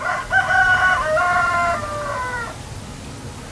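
A rooster crowing once: a single crow of about two seconds in several joined notes, dropping in pitch at the end.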